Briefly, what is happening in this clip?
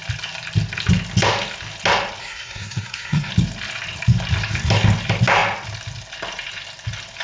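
A knife cuts through a raw sweet potato onto a plastic cutting board, making irregular dull thuds and a handful of sharp knocks. Underneath is the steady sizzle of breaded prawns deep-frying in hot oil in a deep fryer.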